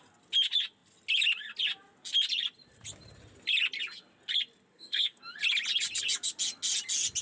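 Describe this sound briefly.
A flock of budgerigars chirping and chattering, many short, high-pitched calls in busy bursts with quieter stretches between them.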